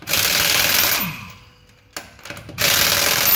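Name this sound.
impact wrench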